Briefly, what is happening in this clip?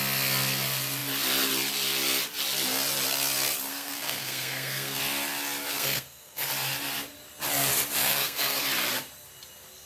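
Handheld power tool spinning an abrasive disc on a long shaft against the wood of a tree trunk: a steady motor hum under a loud grinding hiss.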